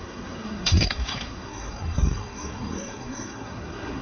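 Metal engine parts clinking and knocking as they are handled by hand, with one sharp ringing metallic clink about a second in and a few duller knocks after it.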